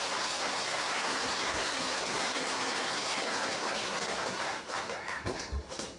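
Audience applauding steadily, the clapping thinning and dying away near the end.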